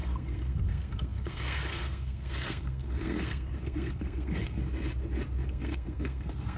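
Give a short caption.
Close-up crunching and chewing of a chunk of compacted white freezer frost. There is a steady crackle of small crunches.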